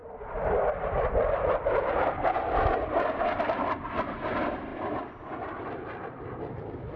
Sound effects > Vehicles
Jet Flyby 02
aircraft, airplane, flyby, flying, jet